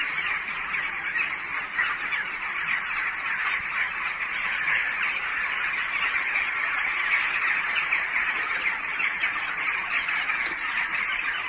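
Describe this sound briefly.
A large flock of birds calling all at once at night, a steady dense din of many overlapping cries with no pause.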